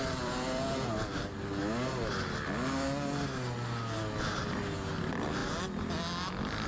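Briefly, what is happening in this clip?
125 cc two-stroke dirt bike engine revving hard and falling back over and over as the rider twists and closes the throttle and shifts gears around a motocross track.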